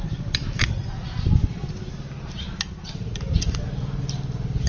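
Metal spoon clicking against a ceramic bowl as raw eggs are beaten with chopped vegetables, in quick irregular taps.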